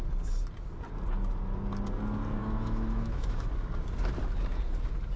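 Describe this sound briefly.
Ford Bronco Raptor's 3.0-litre twin-turbo V6 running under load, heard from inside the cabin over a heavy low rumble from the rough dirt track.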